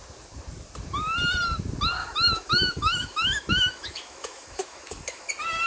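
Baby macaque giving a rapid run of short, high, arching squeaks, about four a second, followed by a couple more near the end. Low bumps and rustling come from it moving about on the carpet.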